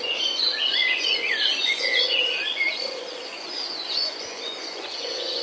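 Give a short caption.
Sparrows chirping in quick, scattered runs over a steady high insect buzz.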